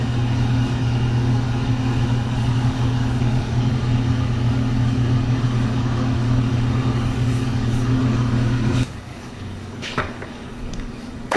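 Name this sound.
machine hum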